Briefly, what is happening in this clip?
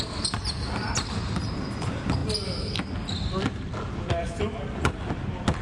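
A basketball dribbled on a hardwood gym floor, with many sharp bounces throughout, mixed with short high sneaker squeaks from players moving on the court.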